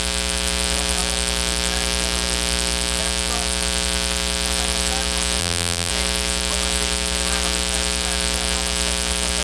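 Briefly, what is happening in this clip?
Steady electrical mains hum with a buzz, unchanging throughout.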